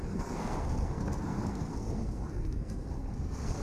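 Wind buffeting the camera's microphone over the steady rumble of 110 mm inline skate wheels rolling on asphalt.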